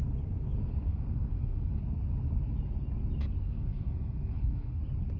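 Car driving along slowly: a steady low rumble of engine and road noise.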